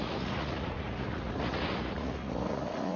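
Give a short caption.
Yamaha YZ125 two-stroke motocross engine under way.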